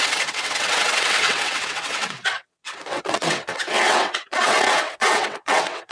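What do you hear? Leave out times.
Rubber balloon stuffed with foam beads being rubbed and squeezed in the hands.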